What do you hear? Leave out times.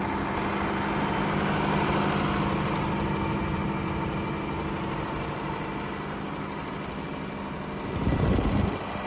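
Scania DC12 59A inline-six diesel of a 350 kVA generator set running steadily at constant speed, a low hum with a steady tone.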